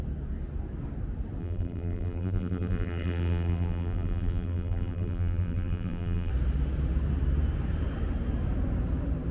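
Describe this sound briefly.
Busy city street traffic.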